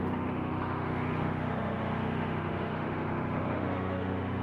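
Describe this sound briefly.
Eurocopter EC155 twin-turbine helicopter on approach, its rotor and turbine noise steady and slowly growing louder as it nears.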